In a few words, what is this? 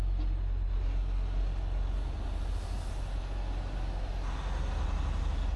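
truck engine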